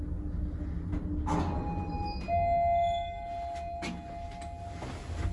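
Lift car's drive hum stopping with a clunk as the car settles at the floor, followed by an arrival chime: a short higher note, then a lower note ringing for about two and a half seconds. A few clicks and knocks near the end.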